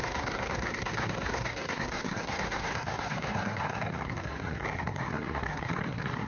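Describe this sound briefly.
Pilot boat's engine running steadily while it holds alongside a ship, with water rushing between the hulls.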